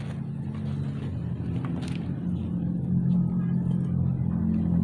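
A motor running with a steady low hum that grows louder over the first three seconds and then holds.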